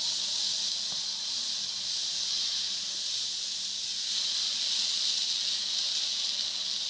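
Steady hiss of dosa batter cooking on a hot tawa while it is spread thin in circles, swelling slightly midway.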